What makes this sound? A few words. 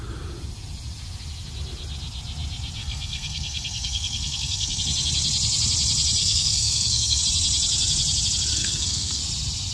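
cicada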